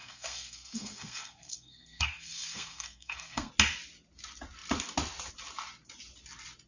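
Wooden rolling pin being rolled back and forth over pizza dough on parchment paper: scraping and rustling of the paper, with a few knocks, the sharpest a little under four seconds in.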